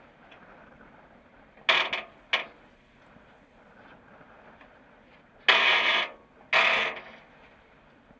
Sail boat Boom squeaking (contact mic)
Boom of a sail boat squeaking during navigation, recorded with a contact microphone.
Mono, contact mic (JrF)
boat, boom, contact-mic, field-recording, navigation, sail-boat, sailing, sea, squeaking